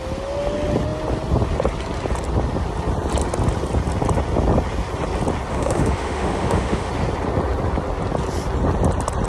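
Wind on the microphone and tyre rumble from a Zero 10 electric scooter riding over sand-strewn paving, with many small knocks from the bumpy surface. A sharp knock comes right at the start, and a faint rising motor whine about half a second in.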